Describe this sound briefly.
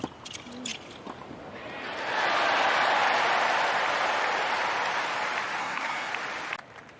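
A tennis rally with sharp pops of racket strings hitting the ball.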